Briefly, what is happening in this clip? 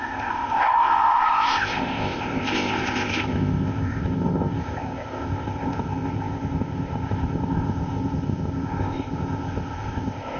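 Engines of sports cars lapping a race circuit, among them a Porsche 997 GT3's flat-six on an X-ost exhaust, heard from trackside.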